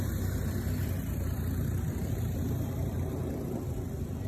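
Distant jet engine noise from the Thunderbirds' F-16 fighters flying overhead: a steady low rumble that eases off slightly toward the end.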